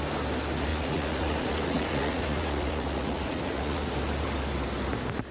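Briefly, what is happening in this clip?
Steady rushing noise of floodwater, with a low wind rumble on the microphone.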